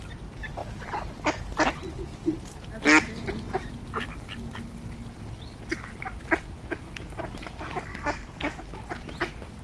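Mallard ducks quacking in short, scattered calls as they compete for food; the loudest call comes about two and a half seconds in.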